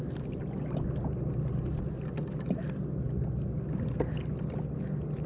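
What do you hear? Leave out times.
Steady wind and water rumble around a fishing kayak at sea, with scattered clicks and knocks as a caught fish is unhooked and held in a metal lip grip.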